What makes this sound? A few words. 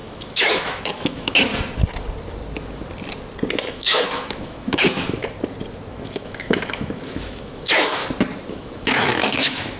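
packing tape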